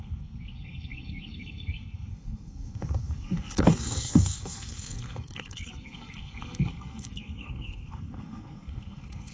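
A cast with a spinning rod about four seconds in: a knock, then line hissing off the reel for about a second and a half, followed by faint clicks from the reel. Rapid repeated chirps sound in the background before and after the cast.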